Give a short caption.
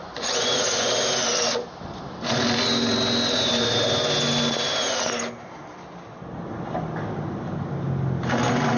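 Cordless drill driving a hole saw through a stainless steel sink deck, the motor running under load with a high whine from the cutter biting the steel that wavers in pitch. The drill stops briefly several times.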